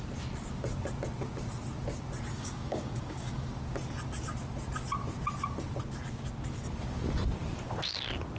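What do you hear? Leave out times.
Marker writing on a whiteboard.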